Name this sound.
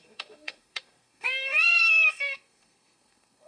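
animal cry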